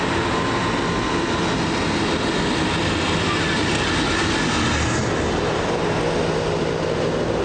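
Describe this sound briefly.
Diesel tractor engines running as a line of tractors drives up the road, mixed with passing car traffic.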